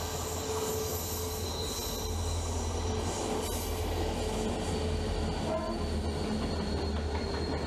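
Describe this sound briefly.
Two coupled Renfe class 333.3 diesel locomotives running light past at speed: a steady low diesel rumble with wheels on the rails and a thin high whine.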